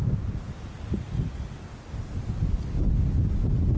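Wind buffeting the camera microphone in uneven gusts, a low rumble that gets louder about three seconds in.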